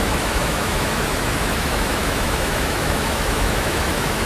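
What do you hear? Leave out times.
Small tiered rock waterfall spilling over stone ledges into a pond: a steady, even rush of falling water.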